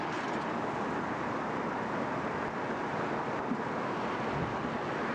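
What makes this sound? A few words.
outdoor ambience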